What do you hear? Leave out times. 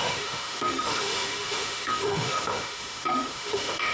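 Metal spatula stirring a biryani masala of fried onion, tomato and spices in a large metal pot, scraping and knocking against the pot at irregular moments over a steady frying sizzle.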